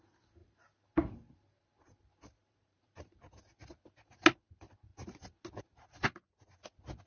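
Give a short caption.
A hand peeler scraping the green skin off a whole papaya.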